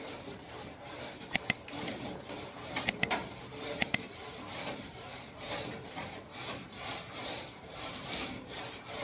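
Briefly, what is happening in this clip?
A long metal spoon scraping round the bottom of a stainless steel stockpot in a steady rhythm of strokes.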